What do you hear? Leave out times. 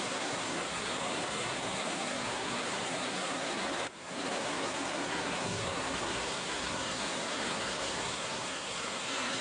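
Hofler 1500 CNC gear grinder at work on a large gear: a steady rushing hiss of coolant spray and the grinding wheel.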